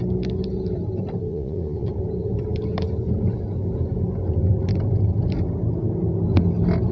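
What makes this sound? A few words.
car engine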